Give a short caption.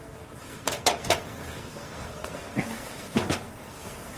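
Scattered knocks, clicks and scrapes of a heavy squared timber (cant) being shifted and set on a metal log table.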